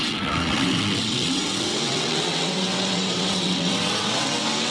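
Demolition derby car engine revving hard: the pitch climbs, holds high for a couple of seconds, then drops back near the end.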